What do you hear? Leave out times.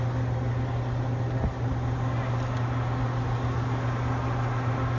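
Steady low drone of an idling engine or generator, an unbroken hum with overtones.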